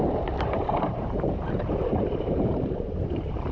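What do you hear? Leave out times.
Wind buffeting the microphone over choppy sea water sloshing against a jetski's hull, with a few brief knocks.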